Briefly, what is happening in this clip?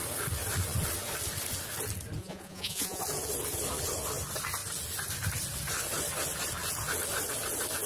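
High-pressure water jet spraying onto a soaked rug: a steady hiss and splatter of spray as the jet sweeps across the pile.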